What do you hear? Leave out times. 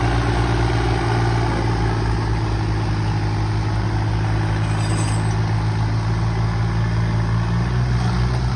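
Swaraj tractor's diesel engine running steadily at an even, low pitch.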